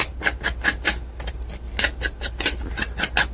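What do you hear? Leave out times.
Small pink-handled craft scissors snipping through a printed book page as a flower picture is cut out. A few separate cuts come first.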